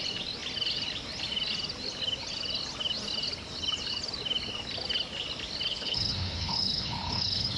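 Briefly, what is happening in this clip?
Outdoor chorus of calling insects and frogs.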